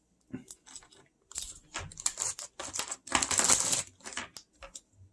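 Plastic Laffy Taffy wrappers and packaging crinkling and rustling in irregular bursts as the wrapped candies are handled and sorted, loudest about three and a half seconds in.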